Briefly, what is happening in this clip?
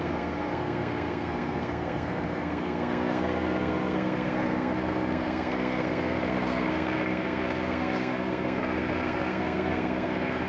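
Cruise boat's engine running steadily.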